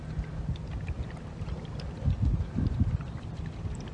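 Low wind rumble on the microphone, with a few faint ticks and a short run of low bumps a couple of seconds in.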